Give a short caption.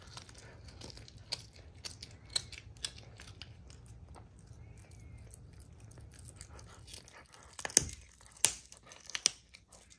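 Serval chewing and tearing at a raw chicken wing held in a hand.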